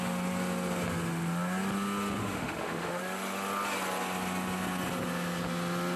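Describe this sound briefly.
Snowmobile engine heard from the rider's seat, its pitch rising and falling with the throttle as it runs along the trail.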